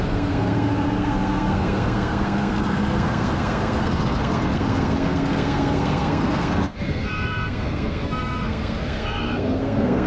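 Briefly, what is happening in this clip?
A 2006 Porsche 911's 3.6-litre flat-six and a stock 2007 Mustang GT's 4.6 V8 accelerating hard side by side at wide-open throttle, the engine note repeatedly rising in pitch and dropping back at each upshift. Three short beeps sound before each of the two runs.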